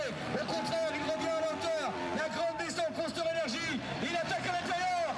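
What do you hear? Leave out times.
Motocross bike engines revving up and down on the track, mixed with a commentator's voice and crowd chatter.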